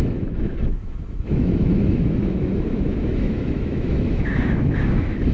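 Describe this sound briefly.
Airflow buffeting the microphone of a pole-held action camera on a tandem paraglider in flight.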